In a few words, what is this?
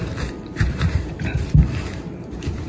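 pastry blender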